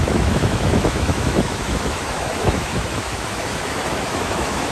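Floodwater rushing and churning through the outflow of Yarrawonga Weir, a steady rush of water, with wind buffeting the microphone.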